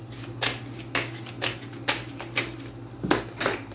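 A deck of tarot cards being shuffled by hand, the cards snapping together in short sharp clicks about twice a second.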